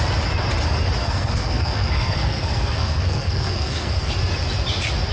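Forest ambience: a steady high insect drone, with a low rumble underneath and a few short clicks.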